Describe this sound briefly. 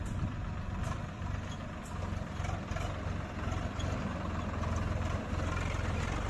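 Diesel tractor engine running.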